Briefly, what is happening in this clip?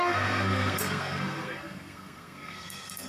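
Young children's wordless vocalizing and babbling.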